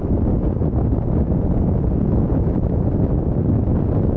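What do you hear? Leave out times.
Wind rushing over the microphone of a camera mounted on the roof of a car moving at highway speed: a steady, deep rushing noise without a break.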